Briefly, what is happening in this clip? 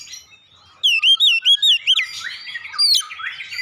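Oriental magpie-robin singing: loud phrases of quick, varied whistled notes that glide up and down in pitch, with short pauses between phrases.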